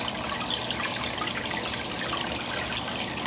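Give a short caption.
Aquarium water bubbling and splashing at the surface as air bubbles break through it, a steady trickling churn.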